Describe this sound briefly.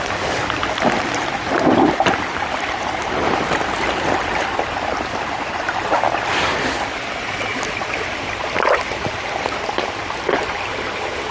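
Shallow creek water trickling steadily.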